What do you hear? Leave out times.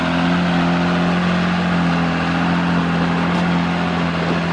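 Engine of a lifted Jeep Cherokee off-road build on oversized mud tyres, held at steady revs as it drives through icy water and mud, with a rushing wash of water and tyres.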